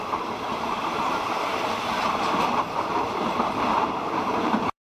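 Passenger train carriages rolling past, making a steady noise of steel wheels on the rails. The sound cuts off suddenly near the end.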